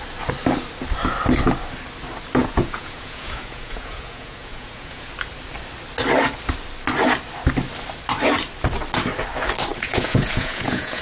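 Cardboard trading-card boxes (Panini Impeccable Basketball) being handled and set out on a table: irregular knocks, rubbing and sliding of cardboard, with one sharp knock about one and a half seconds in.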